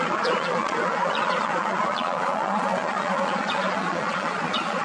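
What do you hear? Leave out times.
Jet engines of a taxiing Airbus A320 running at low thrust, a steady hum, with small birds chirping over it in many short, high chirps.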